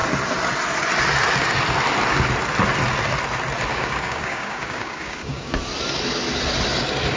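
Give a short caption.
Bachmann OO gauge LBSC H2 Atlantic model steam locomotive hauling two coaches round a model railway layout: its motor whirrs and its wheels rattle on the track. The sound swells and fades several times as the train comes round close to the microphone and moves away again.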